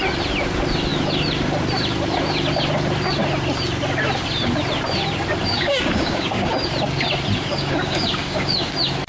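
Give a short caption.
Chickens clucking, with many short, high, falling peeps throughout. A few sharp knocks.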